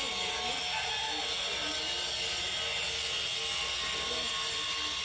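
Steady whirring hum of an electric fan running, even and unbroken, with faint background voices coming and going.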